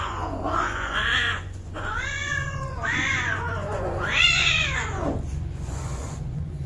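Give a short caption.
A female Persian cat in heat yowling while the male mounts her: the mating cry. It is a run of long, wavering yowls.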